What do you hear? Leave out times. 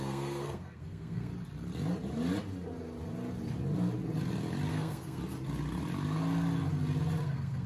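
Several demolition derby cars' engines running and revving up and down at once, their pitches rising and falling over one another as the cars push against each other.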